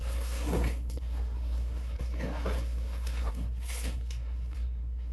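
Luggage being handled: a few knocks and rustles as suitcases are moved and a backpack and tote bag are picked up, over a steady low room hum.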